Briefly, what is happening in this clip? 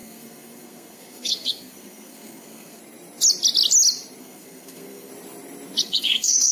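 Yellow-fronted canary singing.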